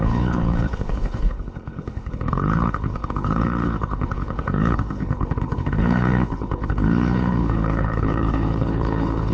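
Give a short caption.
A motor vehicle's engine running steadily.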